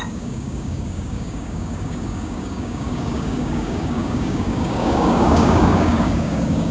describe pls
Soundscapes > Urban
Recorded outside on September 1st at Hyperion Coffee, Ypsilanti, MI. Recorded on iPhone 13 mini. A quiet Labor Day, the clinking of a glass or plate here and there.
coffee, holiday, quiet